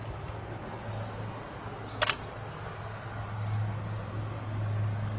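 Steady trackside background of high-pitched insect chirring over a low hum, broken once about halfway through by a short, sharp click.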